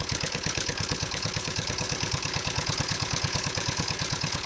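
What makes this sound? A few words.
diesel engine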